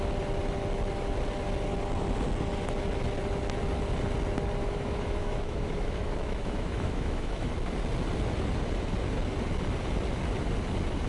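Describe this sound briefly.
Motorcycle engine pulling hard at highway speed.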